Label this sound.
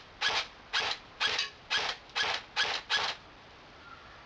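airsoft rifle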